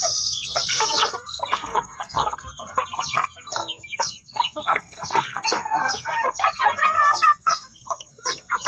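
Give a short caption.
A flock of chickens feeding on scattered rice, clucking and chattering almost without pause, mixed with the high peeping of young chicks.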